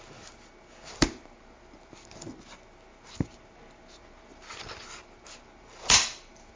Sound effects > Objects / House appliances
Hardcover close
I snap close a hardcover book